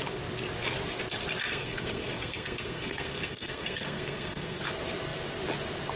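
A person chewing a Tirol espresso chocolate: faint, irregular crunching clicks. The crunch comes from what the taster believes are crushed coffee beans in the candy.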